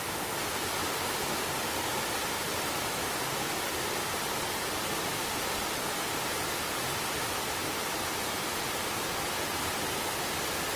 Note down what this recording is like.
waterfalls, Zoom H2n MS+XY +Sptial Audio